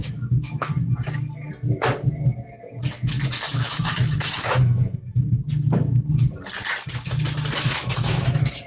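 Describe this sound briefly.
Hockey card packs and cards being handled: stretches of crinkling and rustling with sharp clicks and taps between them, over a low steady hum.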